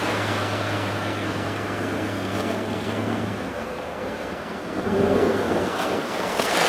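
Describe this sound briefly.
Nissan Navara four-wheel drive, towing a trailer, driving through a deep river crossing.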